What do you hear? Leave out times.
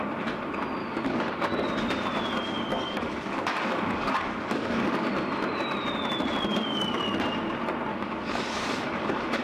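Fireworks going off without pause: dense crackling and bangs from many rockets and firecrackers at once.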